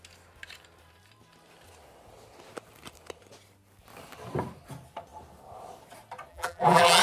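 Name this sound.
mitre saw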